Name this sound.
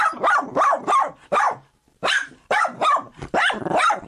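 dog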